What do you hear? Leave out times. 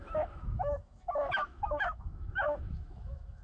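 Beagles baying: quick runs of short, pitched barks and yips, broken by brief pauses, the cry hounds give while running a scent trail. A low rumble from wind or movement sits underneath.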